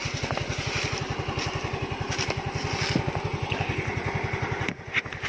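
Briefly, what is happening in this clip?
A small motorcycle engine running steadily at low revs, with an even, fast putter.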